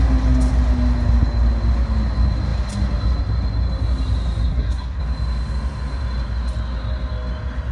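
BNSF GE AC4400CW diesel locomotive on the rear of a Metrolink train pulling away past the platform: a heavy low rumble with its engine note sliding slowly down in pitch as it recedes, growing gradually quieter, with a thin steady high squeal from the wheels.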